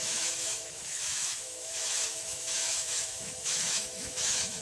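Rice grain swishing in a round bamboo winnowing tray as it is shaken, a hissing swish about twice a second that quickens near the end. A fainter steady hum of several tones runs underneath.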